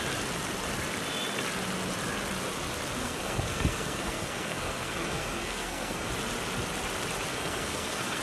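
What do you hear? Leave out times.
Large pan of tomato-and-onion sauce simmering with a steady hiss.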